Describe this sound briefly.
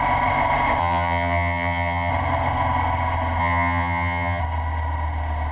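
Ural sidecar motorcycle's flat-twin engine running at road speed, its note shifting a few times, with wind rushing over the rig.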